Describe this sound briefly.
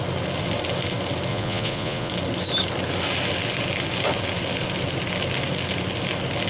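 Metal spoon scraping and knocking against a steel pot as cooked rice is spooned in over a layer of vegetables.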